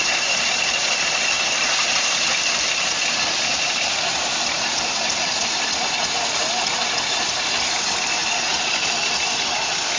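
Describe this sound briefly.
Eureka Ironsides two-hole portable corn sheller running, powered by a 6 HP IHC M stationary engine: a loud, steady mechanical clatter with a thin high whine over it.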